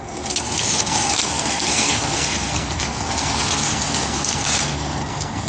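Dry leaf litter crackling and rustling as it is trodden on, with steady crunching from about half a second in.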